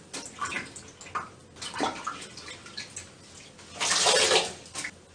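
A scrub sponge sopping up the last water in a toilet bowl: scattered small splashes, swishes and drips, then a louder splash of water for about half a second near four seconds in.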